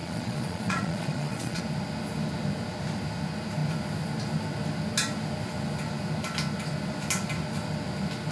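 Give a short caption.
Flat razor blade scraping at the glass face of a 25AP22 colour picture tube, prying hardened PVA cataract material off in flakes. It makes irregular sharp ticks and clicks over a steady background hum.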